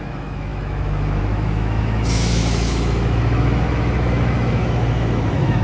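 Silage packaging machine running: a steady low motor hum with mechanical clatter, growing louder over the first two seconds, and a sudden burst of air hissing about two seconds in that fades away.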